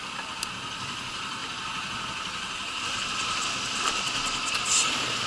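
Motorcycle engine running steadily at low speed as the bike creeps along, with a few faint clicks and slightly louder in the second half.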